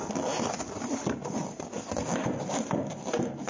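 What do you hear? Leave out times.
Slime being mixed and squished: a dense, continuous run of sticky crackles and scrapes.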